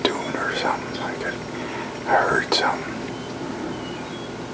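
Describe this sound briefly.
A man whispering a few words in two short stretches.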